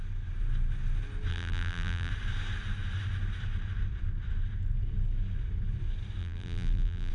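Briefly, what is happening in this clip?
2013 Scion FR-S on a dirt rallycross course: its flat-four engine running under load, mixed with the rush of wind and of tyres on loose dirt.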